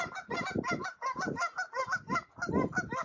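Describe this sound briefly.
Geese honking.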